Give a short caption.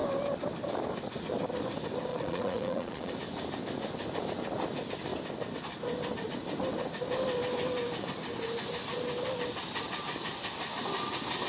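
Narrow-gauge steam locomotives hissing steam as they haul a passenger train.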